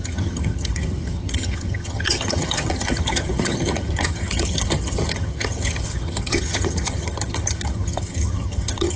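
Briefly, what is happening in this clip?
A monkey chewing and crunching food close by: scattered small crunching clicks over a faint steady hum.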